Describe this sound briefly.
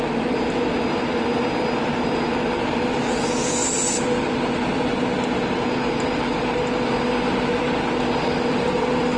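Class 91 electric locomotive powering up.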